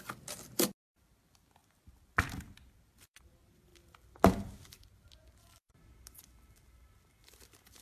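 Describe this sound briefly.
Slime being pressed, stretched and squeezed by hand.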